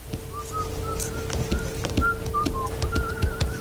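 A person whistling a few faint, wavering notes of a tune, ending in a short warbling trill, over a steady low hum and a few light clicks.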